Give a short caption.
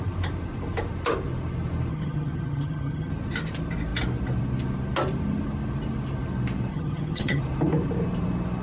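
Metal lathe running with a steady low hum, with scattered sharp metallic clicks and taps over it.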